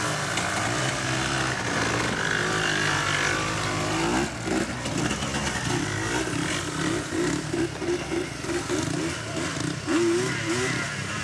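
Dirt bike engines running and revving, several machines at once. From about four and a half seconds in, the pitch rises and falls in quick repeated surges as the bikes are throttled up and back off.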